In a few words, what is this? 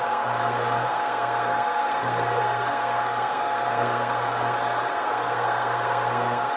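hot air blower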